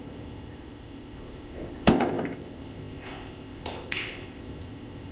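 Hard clacks of pool balls during play: a loud click about one and a half seconds in and a sharper, ringing clack about three and a half seconds in, with a few fainter knocks between.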